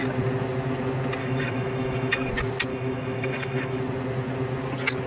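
A steady hum with several fixed tones, and a few light clicks, two close together about halfway through and one more near the end, as a fine paintbrush and a small plastic model part are handled over a plastic paint palette.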